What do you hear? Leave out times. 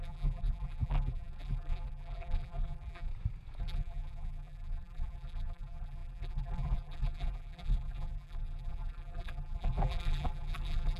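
Mountain bike rolling down a dirt singletrack: a steady low rumble of wind on the microphone and tyres on dirt, with frequent rattles and knocks from the bike over the rough trail.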